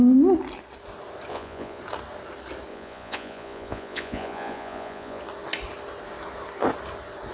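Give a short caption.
Close-up eating sounds of a man eating papaya salad by hand: chewing, lip smacks and crunchy bites, with many short sharp clicks.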